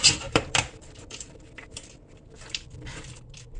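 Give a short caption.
Slotted spatula stirring vegetables in an Instant Pot's metal inner pot: irregular clinks and scrapes against the pot.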